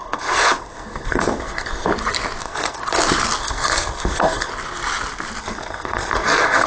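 Clear cellophane shrink wrap being torn and peeled off a sealed trading card box: irregular crinkling and crackling plastic, with a couple of sharp crackles and a busier stretch of crinkling near the end.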